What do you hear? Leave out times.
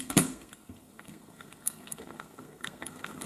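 Small screwdriver working the brass screw terminals of a plastic extension board as wires are fixed in place: irregular light clicks and scrapes.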